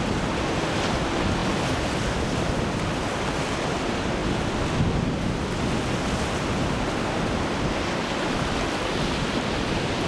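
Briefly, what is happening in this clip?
Steady rush of surf and choppy breaking waves, with wind buffeting the microphone.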